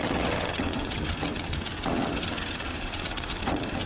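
An engine running steadily with a rapid ticking, with a couple of brief louder creaks over it about two seconds in and near the end.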